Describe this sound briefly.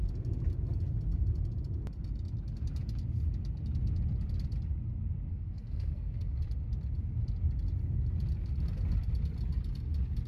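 A vehicle on the move.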